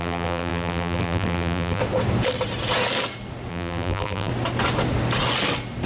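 Small metal hardware clinking and rattling as parts are handled, with several short scraping, rustling bursts. A steady low hum stops about a third of the way in.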